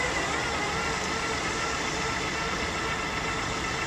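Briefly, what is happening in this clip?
Small vessel's on-board motor running steadily under way, a constant whine over a rushing hiss.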